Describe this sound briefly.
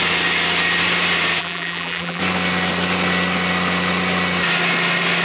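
Diesel engine of a BRON 450 tracked drainage plow running steadily under load, a low, even drone that shifts abruptly a few times.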